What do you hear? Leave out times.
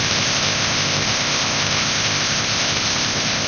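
Large propeller-driven piston aircraft engines running on trailer test stands: a steady deep engine drone under dense rushing air from the spinning propeller.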